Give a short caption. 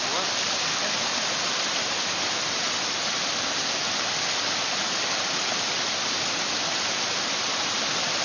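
Steady rush of a small forest waterfall: a clear mountain stream cascading over boulders, running full after heavy rain.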